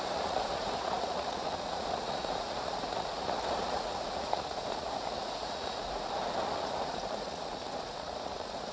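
Heavy rain pouring steadily, heard from under a fishing shelter, with the rain hissing on the lake surface and the fabric overhead.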